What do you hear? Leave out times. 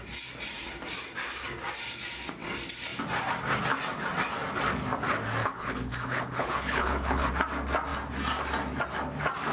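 Plastering tools scraping and rubbing over a rough cement-rendered wall in repeated strokes.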